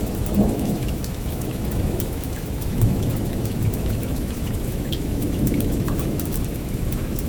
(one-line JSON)
{"title": "Garnarich, Arménie - Storm", "date": "2018-09-10 17:00:00", "description": "A strong storm on the very poor village of Garnarich. We wait below a small bridge and near a small river. We are wet and cold.", "latitude": "41.08", "longitude": "43.61", "altitude": "2034", "timezone": "Asia/Yerevan"}